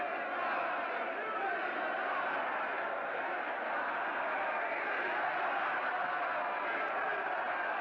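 A large crowd of men shouting and cheering together without a break, from an old 1930s film soundtrack.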